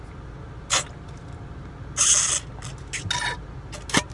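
Drinking from a squeezable plastic sport-cap water bottle: a few short bursts of squeezing, sipping and gulping, the loudest about two seconds in, and a sharp click near the end.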